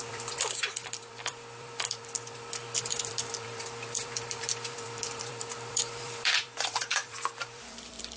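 A spoon clicking and scraping against a small glass bowl as a thick seasoning sauce is stirred and spooned out over a plate of cockles, making irregular light taps, with a cluster of louder knocks about six and a half seconds in.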